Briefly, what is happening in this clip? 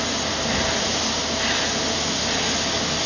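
Narrow-gauge steam locomotive approaching slowly.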